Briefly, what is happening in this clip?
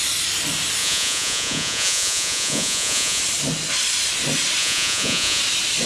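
BB18¼ class steam locomotive hissing loudly with steam vented around its cylinders.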